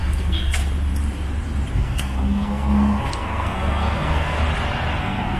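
Cars running slowly at close range on a wet street: a steady low engine rumble, with tyre hiss on the wet asphalt swelling through the middle as a car moves past.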